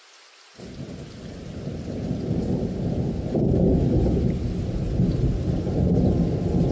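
Thunderstorm: a light hiss of rain, then thunder rumbling in about half a second in and swelling to its loudest clap about three and a half seconds in before rolling on.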